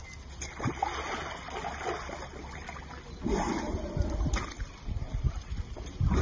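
Wet mud and muddy water sloshing and splashing as an Asian elephant wallows on its side in a mud pool, with a louder low rushing noise coming in near the end.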